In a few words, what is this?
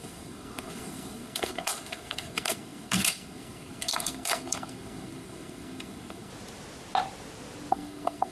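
battery compartment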